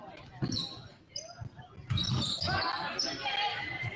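A basketball bouncing on a hardwood gym floor, with short sneaker squeaks. About two seconds in, loud voices of players and spectators calling out join the bouncing.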